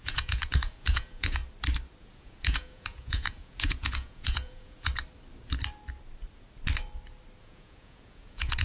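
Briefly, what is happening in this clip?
Typing on a mechanical keyboard with Cherry MX switches: irregular runs of sharp key clicks and clacks.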